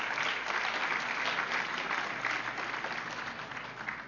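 Audience applauding for an award winner, a steady patter of many hands clapping that dies away near the end.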